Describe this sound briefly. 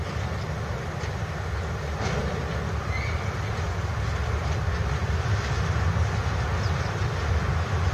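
Freight train of tank wagons rolling along the track, the wheels rumbling steadily with a few sharp clacks. The rumble grows gradually louder.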